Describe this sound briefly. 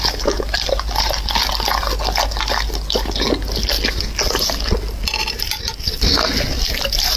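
A German Shepherd eating raw meat close to the microphone: continuous, irregular chewing and biting, with many sharp clicks.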